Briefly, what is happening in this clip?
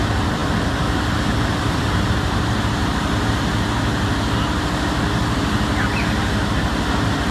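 1500 kVA diesel generator set running steadily with a loud, even engine drone and low hum, unloaded before its 50% step-load test.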